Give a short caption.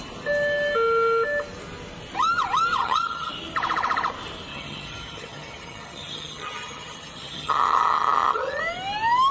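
Aftermarket VIP horn and siren system on a car, worked from its wireless remote and cycling through its tones: a short rising whoop, stepped two-note beeps, three quick yelps, a brief buzz and a steady horn blast.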